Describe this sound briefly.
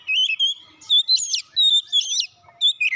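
Oriental magpie-robin singing.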